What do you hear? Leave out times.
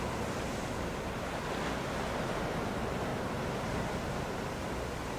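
Steady rush of lake waves, with wind buffeting the microphone.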